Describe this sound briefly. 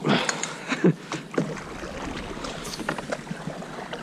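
Kayak paddle strokes through shallow, duckweed-covered marsh water and reeds: splashing and swishing, with several sharp knocks from the paddle.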